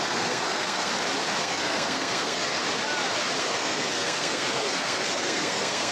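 A fast river running over rocks and rapids: a steady rush of water.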